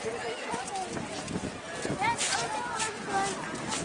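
Overlapping voices of people talking nearby on a busy pedestrian promenade, with scattered footsteps on the paving.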